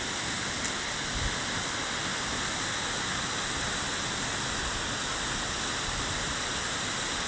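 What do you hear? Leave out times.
Steady rush of water from a rocky stream and waterfall, with a few faint clicks.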